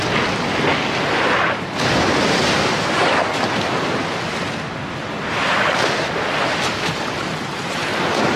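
Sea water rushing and splashing at the surface as bottlenose dolphins surge through it, the wash swelling and easing every two to three seconds.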